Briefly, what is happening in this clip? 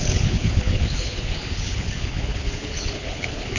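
Outdoor forest ambience.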